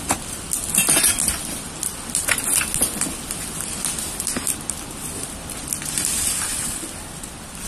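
Irregular crackles and scrapes: a metal leaf rake dragging through dry grass and twigs next to a small brush fire that crackles as it burns.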